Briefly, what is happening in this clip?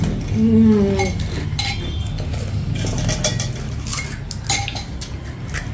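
Metal spoons clicking and scraping against serving bowls and plates as puri shells are cracked open and filled, a string of short sharp clinks.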